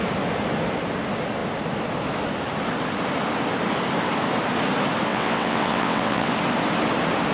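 Sea surf breaking and washing over rocks: a steady, loud rush of water.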